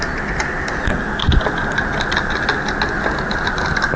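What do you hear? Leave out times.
Typing on a computer keyboard: a run of quick key clicks.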